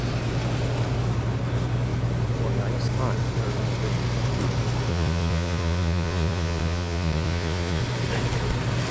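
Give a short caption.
Supermarket interior ambience: a steady low hum runs throughout, with indistinct shoppers' voices and a few faint clicks.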